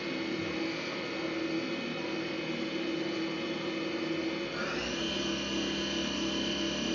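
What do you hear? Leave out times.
Haas TM-2 CNC toolroom mill running, its spindle and axis drives making a steady whine of several held tones.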